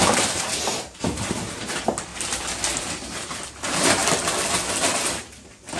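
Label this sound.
plastic bag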